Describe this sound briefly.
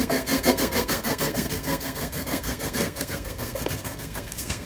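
Black felt-tip marker scribbling on paper in quick back-and-forth strokes, filling in a solid black area. It pauses briefly now and then, with a couple of soft knocks in the later part.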